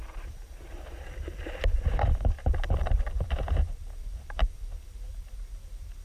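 Underwater camera housing knocking and scraping against the bottom as the camera is moved and set down in sea lettuce: a cluster of sharp knocks and clatter about one and a half seconds in, a single knock near the end, over a steady low underwater rumble.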